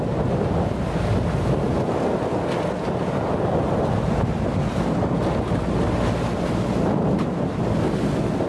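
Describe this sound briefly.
Wind buffeting the microphone and choppy waves rushing and splashing past a motorized outrigger boat under way. A steady low engine hum runs underneath.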